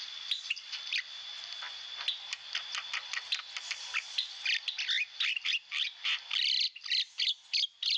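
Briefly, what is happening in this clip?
Caged Javan myna singing vigorously: a long, dense stream of rapid chattering clicks, squeaks and short whistles, with only brief pauses.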